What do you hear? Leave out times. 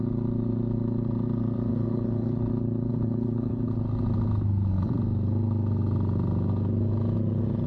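Old two-stroke underbone motorcycle engine running at a steady low speed while riding.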